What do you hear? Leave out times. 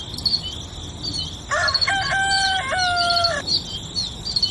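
Farmyard nature ambience: a steady run of short high chirps throughout.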